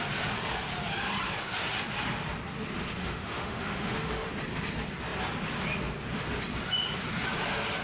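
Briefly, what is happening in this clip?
Freight train of covered goods wagons rolling past close by: a steady, continuous noise of wheels running on the rails, with faint clattering.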